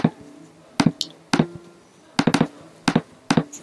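A series of sharp computer mouse clicks, about eight in all, several in quick pairs, as the mouse operates an iPhone simulator on screen.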